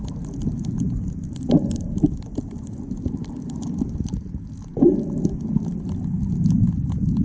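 Muffled underwater rumble of moving water picked up by a submerged camera, with a few sharp thumps about one and a half, two and four and a half seconds in.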